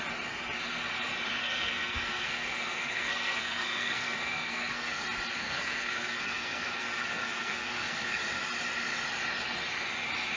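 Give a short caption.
Steady hiss of two glassblowing torch flames working glass on a lathe, with a faint steady hum underneath.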